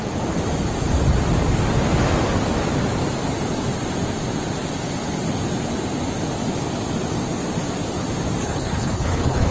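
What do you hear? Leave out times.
Muddy floodwater rushing and churning over a low wall, a steady rush of water.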